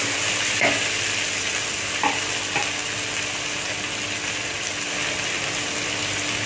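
Sliced onions, tomatoes and green chillies sizzling steadily in oil in a nonstick kadai, with a sharp tap about a second in and a couple of fainter clicks a little later.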